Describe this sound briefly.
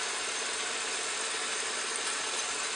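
Craftsman Atlas metal lathe running steadily while its cutting tool turns down a square aluminum bar, throwing off chips.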